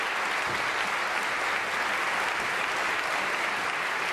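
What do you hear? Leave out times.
Concert hall audience applauding steadily, a dense, even clapping that holds at one level throughout.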